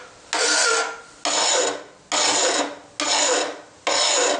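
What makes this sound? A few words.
file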